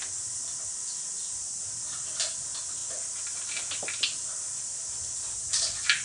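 Steady hiss from the recording's background noise, with a few faint, short rustles and taps scattered through it.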